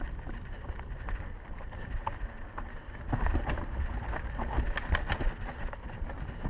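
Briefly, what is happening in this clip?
Mountain bike riding along a forest dirt singletrack: a steady rush of tyres on dirt with many small knocks and rattles as the bike goes over roots and bumps.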